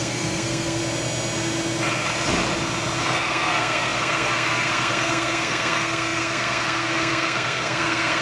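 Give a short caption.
Cordless drill running a cutter through a tubular trike cross member clamped in a notching fixture, drilling its holes and coping the ends. The cut gets harsher and brighter in spells.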